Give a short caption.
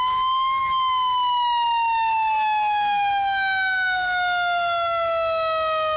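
Fire truck siren, loud.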